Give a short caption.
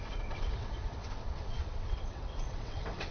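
Small birds chirping in short, high chirps, often several in quick succession, over a steady low rumble.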